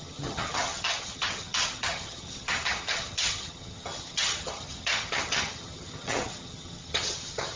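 Chalk tapping and scraping on a chalkboard as an equation is written: an irregular run of short, sharp strokes, about two or three a second.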